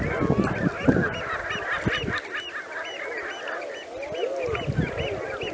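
A flock of geese honking, with many short calls overlapping.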